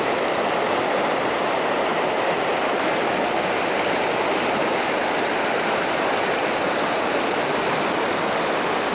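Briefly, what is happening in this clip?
Fast mountain river running over a shallow rocky bed.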